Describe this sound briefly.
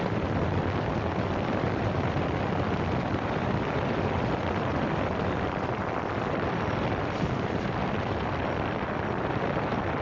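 DJI Phantom 4 quadcopter in flight, heard from a camera mounted on the drone itself: a steady, loud rushing of propeller wash and wind blowing over the microphone.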